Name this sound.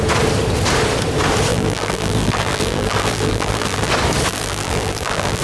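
footsteps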